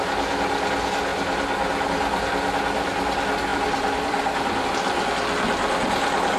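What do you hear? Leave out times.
Wilesco D22 model steam engine running steadily, its flywheel, belts and belt-driven line shafts and models going with a rapid, even mechanical beat.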